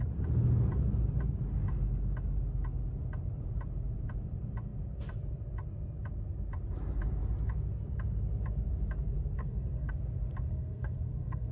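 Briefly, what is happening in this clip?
Inside a Kenworth T680 semi's cab.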